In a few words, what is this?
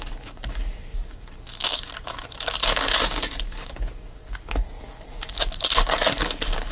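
card pack wrapper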